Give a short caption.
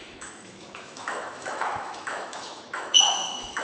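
Table tennis ball being hit back and forth in two rallies: quick sharp clicks of the celluloid-plastic ball on the rubber bats and on the table.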